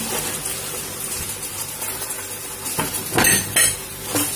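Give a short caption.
Cooking utensils knocking and clinking against a pan as drained spaghetti is tipped into tomato sauce and mixed.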